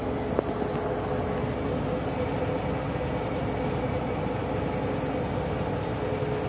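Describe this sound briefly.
Steady engine and road noise heard from inside the cab of a truck driving along a highway.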